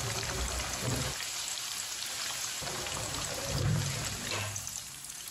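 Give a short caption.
Cauliflower chapli kababs shallow-frying in hot oil in a pan.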